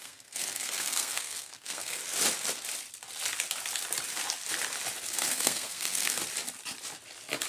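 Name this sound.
plastic bag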